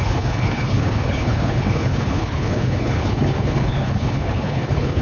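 A vehicle engine running steadily with a low rumble. Over it, a short high beep repeats about three times every two seconds.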